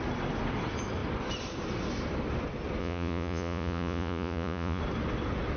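Double-decker buses and street traffic passing, engines running in a steady rumble, with a brief hiss about one and a half seconds in.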